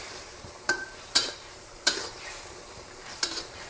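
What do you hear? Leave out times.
Metal spatula scraping and knocking against a metal wok as chunks of eggplant are stirred in their cooking liquid, over a steady sizzle.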